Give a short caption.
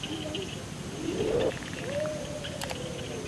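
Countryside ambience: birds calling.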